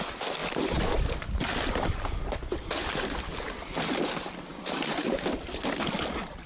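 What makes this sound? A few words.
ice breaking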